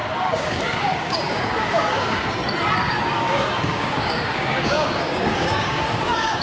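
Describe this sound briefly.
Basketball being dribbled on a hardwood gym floor, with sneakers squeaking and voices of players and onlookers echoing in a large hall.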